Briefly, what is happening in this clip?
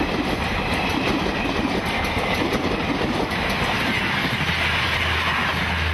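Trains passing close by at speed: a steady loud rumble with the wheels clattering over rail joints.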